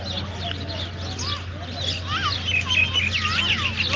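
Small birds chirping and twittering busily, with a few arching whistled calls in the middle, over a steady low hum.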